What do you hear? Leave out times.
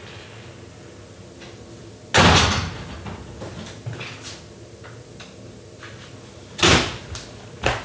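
A string of knocks and thuds over a steady low hum.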